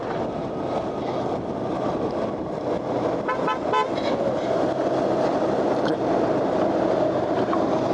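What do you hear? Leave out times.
Motorcycle riding noise at a steady cruising speed: a continuous engine drone with road and wind noise.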